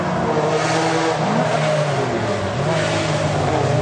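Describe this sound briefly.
Historic rally cars, among them a Lancia Stratos, driven flat out: engines revving hard and climbing in pitch.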